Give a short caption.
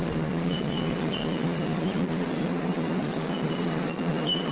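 Scattered short, high bird chirps.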